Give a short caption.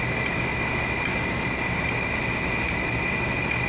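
A steady, high-pitched chorus of chirping insects, with a faster pulsing trill above a continuous tone. A few faint clicks are scattered through it.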